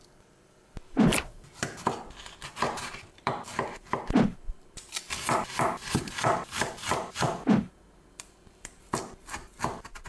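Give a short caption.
Chef's knife chopping fresh parsley on a bamboo cutting board: runs of quick, sharp taps with knocks and scrapes between them.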